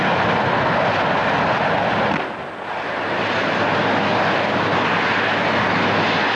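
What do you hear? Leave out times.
Loud, steady jet-like roar of a burning gas jet blazing from a vertical standpipe, a mock well fire.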